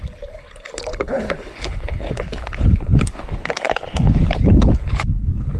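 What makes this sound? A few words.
water pouring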